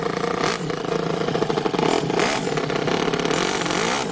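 Toyan FS-L200 two-cylinder four-stroke nitro engine with a straight-pipe exhaust running in an RC crawler, a steady buzz with a few short surges in revs as it works under load.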